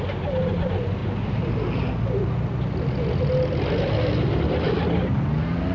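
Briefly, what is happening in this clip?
City street traffic: car engines running and passing, some rising in pitch as they pull away and accelerate, over a steady street background.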